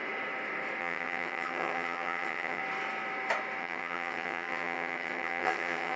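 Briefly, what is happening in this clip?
Gene Cafe CBR-101 home coffee roaster running with a steady whine.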